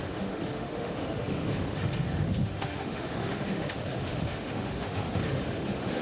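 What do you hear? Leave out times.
Storm wind buffeting the microphone as a loud, steady rumble, over choppy harbour water splashing against a floating dock, with scattered small splashes and knocks.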